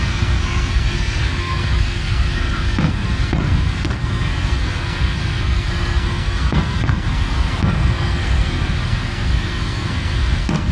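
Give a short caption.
Aerial fireworks shells bursting.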